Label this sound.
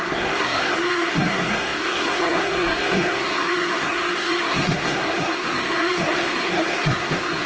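carpet cleaner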